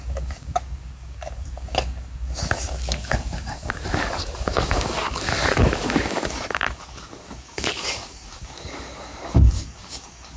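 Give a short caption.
Ice cubes crunching and clattering as a dog bites and chews at the ice.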